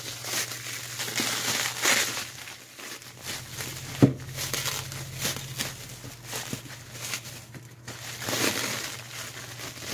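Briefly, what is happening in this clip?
Plastic wrap and a paper bag crinkling and rustling in handling as hands unwrap blocks of white chalk, with many sharp crackles.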